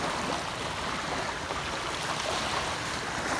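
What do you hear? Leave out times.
Small waves breaking on a sandy beach and washing up the sand.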